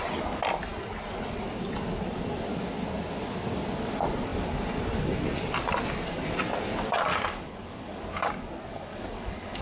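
Hands handling seasoned whole fish in an aluminium bowl: a few scattered knocks and squelches as the fish are moved against the metal, over a steady low rumble.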